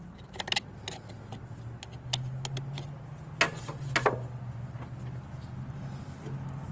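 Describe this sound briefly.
Irregular scraping, scratching and sharp clicks of a tool cleaning old gasket residue off an engine's thermostat housing mating surface, with a steady low hum underneath.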